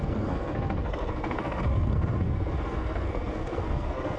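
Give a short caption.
Off-road motorcycle engine running under way on a dirt trail, its note rising and falling with the throttle, with wind rush in the low end.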